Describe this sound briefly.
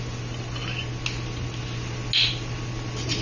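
Sparse clinks and knocks of a metal spoon, a glass jar, a ceramic mug and a glass bottle being handled on a counter.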